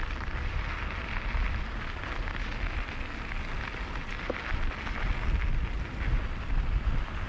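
Mountain bike tyres rolling over loose dirt and gravel on singletrack, a steady hiss, with wind buffeting the microphone as a low rumble.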